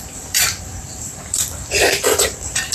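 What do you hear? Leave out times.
Eating with the hand from stainless-steel bowls: fingers scooping watered rice give scattered light clicks, clinks and wet squelches, mixed with chewing.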